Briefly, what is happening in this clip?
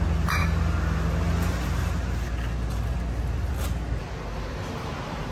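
Steady low machine hum.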